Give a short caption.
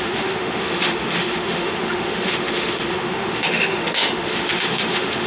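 Scissors snipping and crinkling through thick bubble wrap on a parcel, which is hard to cut open: scattered sharp snips and crackles.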